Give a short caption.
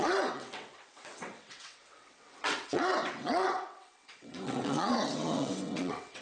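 Great Dane barking.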